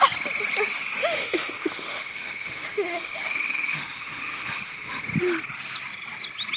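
A chorus of frogs trilling steadily, with short voice sounds and scuffles from children and a dog playing on grass, and a short run of quick chirps near the end.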